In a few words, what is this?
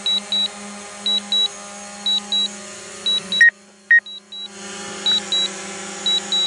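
drone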